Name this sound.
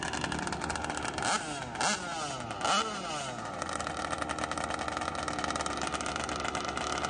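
RC car engine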